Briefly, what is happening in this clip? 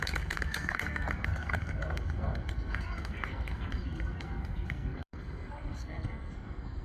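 Shouting voices of players and spectators across an outdoor football pitch, over a steady low wind rumble on the microphone.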